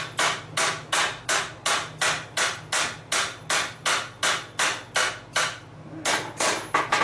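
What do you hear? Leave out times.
Hand hammer blows on red-hot square steel bar, bending it around a scroll jig on a steel workbench. The blows come in runs.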